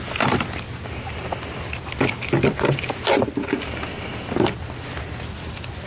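Knives and gear being handled in a plastic tool box: a series of short clicks, knocks and rattles, one about half a second in, a cluster between about two and four seconds, and one more later.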